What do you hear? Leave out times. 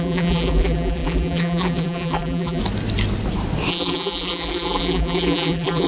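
Close-up eating sounds of chicken noodles: a metal fork and spoon clinking and scraping on a plate, with chewing.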